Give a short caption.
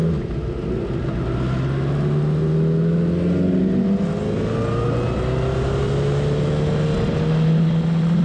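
Honda sport motorcycle engine heard from an onboard camera.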